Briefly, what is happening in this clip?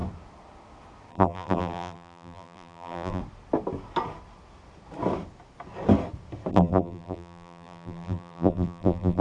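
Wooden floorboards being handled and fitted into place, giving a string of irregular wooden knocks and clatters, some sharp and a little ringing.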